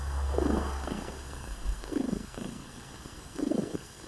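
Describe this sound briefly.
Domestic cat purring faintly close to the microphone.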